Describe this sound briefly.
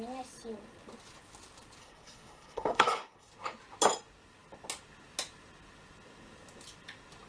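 Eggs being cracked on the rim of a plastic mixing basin.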